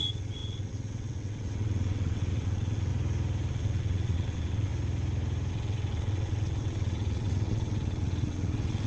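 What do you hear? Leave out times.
Auto-rickshaw engine running steadily as the three-wheeler drives along, heard from inside its open cabin.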